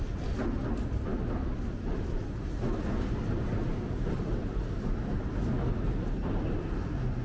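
Busy outdoor market ambience: crowd chatter under a steady low rumble.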